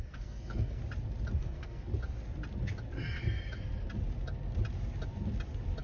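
Car interior while driving in the rain: a steady low engine and road rumble with an even ticking about two to three times a second, and a brief squeak about three seconds in as the windshield wipers sweep.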